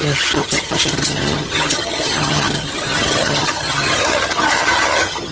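Two plastic Beyblade Burst spinning tops, Mirage Fafnir and Rage Longinus, whirring in a plastic stadium. Sharp clacks come every second or so as the tops strike each other and the stadium wall.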